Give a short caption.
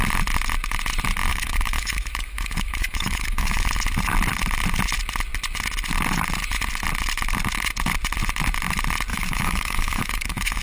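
Snow bike's tyres rolling over crusty lake ice, a steady rushing noise full of small clicks and rattles from the bike as it rides.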